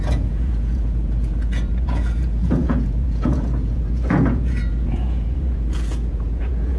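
A few light clicks and small knocks, the loudest about four seconds in, over a steady low hum.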